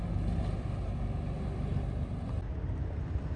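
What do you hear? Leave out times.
Motorboat engines running as boats pass, a low drone that swells and fades several times, over the wash of water and wind on the microphone.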